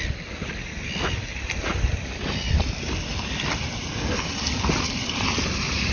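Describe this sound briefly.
Wind rumbling on the microphone, with scattered soft footsteps on grass and gravel.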